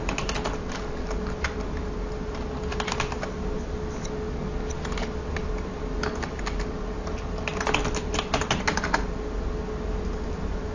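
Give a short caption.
Typing on a computer keyboard: faint key clicks in irregular bursts, with short pauses between them, over a steady faint hum.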